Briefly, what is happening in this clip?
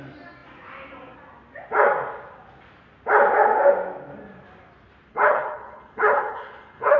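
A dog barking: seven loud barks at irregular intervals, each trailing off in an echo.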